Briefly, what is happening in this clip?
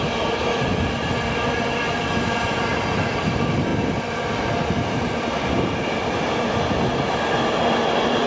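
Container wagons of a long freight train rolling past on the rails: a steady rumble with repeated low thuds and a set of steady whining tones from the wheels.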